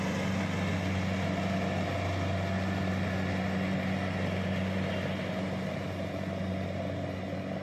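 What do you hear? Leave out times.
Kubota DC-70 Pro combine harvester running steadily under load while cutting and threshing rice.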